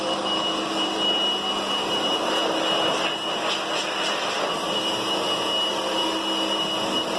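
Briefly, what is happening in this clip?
Hose-fed pet blow dryer running steadily, a loud rush of air with a constant high motor whine, as it blows through a dog's coat.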